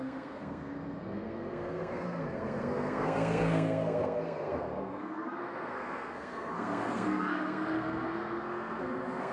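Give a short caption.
Sports cars and supercars accelerating past one after another, their engines revving up and dropping back in pitch at each gear change.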